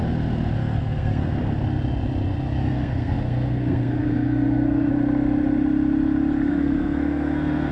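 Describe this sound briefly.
Yamaha XT250's single-cylinder four-stroke engine running while the bike is ridden.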